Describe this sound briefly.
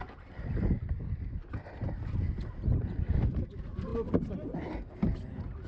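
Indistinct voice sounds without clear words over the steady rumble of sea and boat noise. Scattered sharp knocks run throughout as the rod and reel are worked against a hooked fish.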